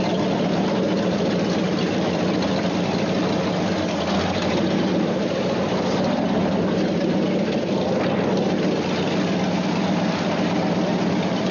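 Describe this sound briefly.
Off-road truck driving slowly on a sandy dirt trail: the engine runs steadily under the noise of the tires and running gear.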